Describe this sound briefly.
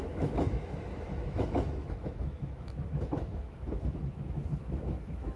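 Electric limited express trains running into a station platform.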